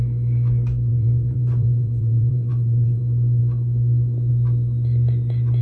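A steady low hum, with faint scattered small clicks and taps that come more often near the end, as dried seeds are set down one by one on paper.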